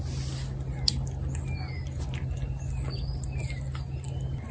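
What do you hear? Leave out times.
A cat chewing wet food, faint quick clicks of eating.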